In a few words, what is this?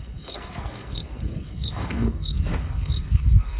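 insect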